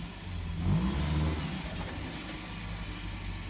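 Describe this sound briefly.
Toyota pickup truck's engine revving in short throttle blips, about four surges, as it crawls over boulders under load.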